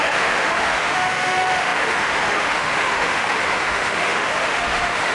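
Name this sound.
applause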